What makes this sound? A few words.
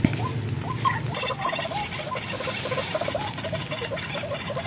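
bird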